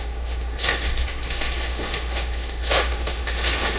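Foil wrapper of a hockey card pack crinkling as it is handled and torn open: a dense run of small crackles that starts about a second in.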